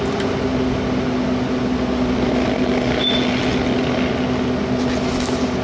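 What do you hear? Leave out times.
Steady low machine hum with two held tones, from a running room appliance. Faint soft crunches of packed cornstarch being squeezed and broken by hand come in the later half.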